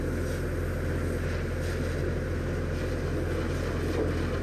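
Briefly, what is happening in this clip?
High-pressure water jet from a pressure-washer lance spraying and splashing inside a vacuum truck's steel tank, over a steady low engine drone.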